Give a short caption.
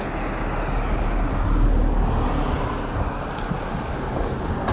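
Wind rushing over the microphone of a moving bicycle, with two cars passing one after another in the oncoming lane.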